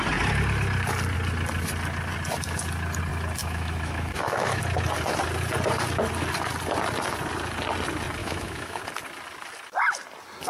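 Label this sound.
car engine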